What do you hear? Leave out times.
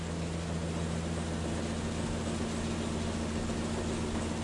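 Heavy machinery running with a steady low hum.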